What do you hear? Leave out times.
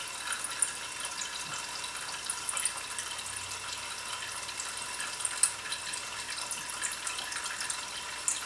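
Fuel running in a thin, steady stream through a Dellorto carburettor jet from an upturned plastic bottle into a measuring cylinder: a faint, even trickle with small drips.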